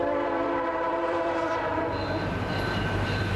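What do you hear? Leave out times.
VIA Rail passenger train led by an F40PH-2 locomotive passing at speed, sounding its multi-note horn in two long blasts as it approaches.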